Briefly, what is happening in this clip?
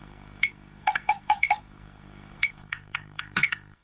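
A string of sharp, glassy clinks at uneven intervals over a faint steady hum.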